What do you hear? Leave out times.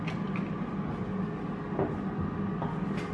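Steady background hum and hiss of a running kitchen appliance, with a few light clicks and taps.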